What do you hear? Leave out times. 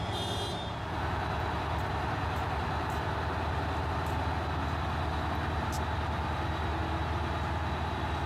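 Siemens Charger diesel locomotive ringing its bell in a steady repeated ding over its running engine.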